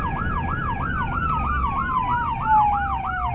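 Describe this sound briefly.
Emergency vehicle sirens sounding together.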